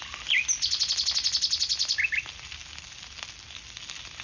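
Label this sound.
sizzling fish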